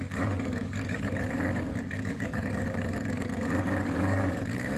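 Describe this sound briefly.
Honda CB750 chopper's air-cooled inline-four engine running and revving, its sound rising and falling with the throttle and dropping away briefly a few times.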